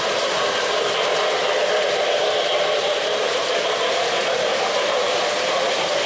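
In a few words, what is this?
model train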